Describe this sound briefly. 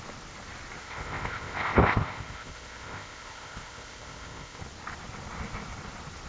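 Steady low wind and sea noise on open water.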